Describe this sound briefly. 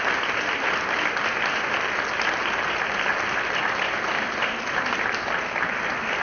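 A large audience clapping in sustained, steady applause.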